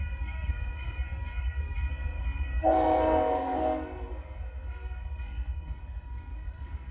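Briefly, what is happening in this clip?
BNSF diesel freight locomotive rumbling steadily.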